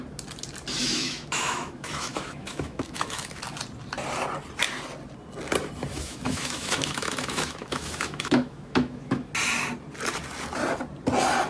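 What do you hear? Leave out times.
Hands packing parcels: a plastic poly mailer rustling as it is folded, and fingers scraping across and tapping on a kraft cardboard box while smoothing on a label and a sticker, with many short sharp taps and clicks throughout.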